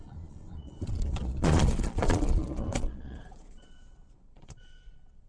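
Car crash heard from inside the dashcam car: a loud impact about one and a half seconds in, then crunching and rattling for about a second as it dies away. A single sharp knock comes near the middle.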